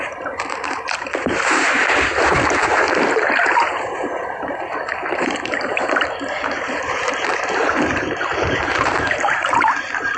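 Shallow seawater splashing and sloshing around a wading angler, with small knocks and clicks from handling the tackle. It is loudest about one and a half to three and a half seconds in, then settles to a softer lapping.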